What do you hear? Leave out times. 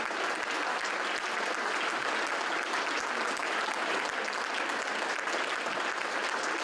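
Audience applauding steadily, a dense even clapping that holds at the same level throughout.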